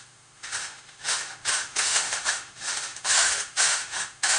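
Small plastic Robotis OLLO kit parts clattering and rattling against each other as a hand rummages through the parts box, in irregular bursts several times a second.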